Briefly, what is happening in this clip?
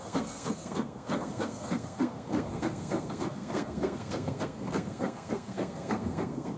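LNER B12 4-6-0 steam locomotive no 8572 pulling away with a train.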